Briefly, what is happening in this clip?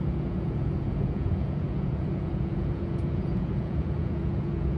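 Steady cabin noise inside an Airbus A319 on the ground with its jet engines at idle: an even rumble with two steady humming tones, one low and one somewhat higher.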